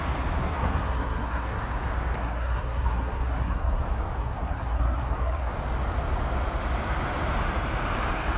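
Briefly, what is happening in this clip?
Jet engines of a twin-engine widebody airliner on final approach and landing: a steady roar over a deep rumble, swelling and easing slowly.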